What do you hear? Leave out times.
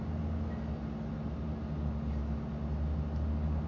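Heavy diesel boom truck's engine running steadily.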